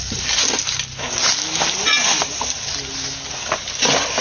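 Metal hand tool scraping and knocking among dry leaves, roots and debris, with leaves rustling; a sharper clink with a short ring just after two seconds in, and further knocks near the end.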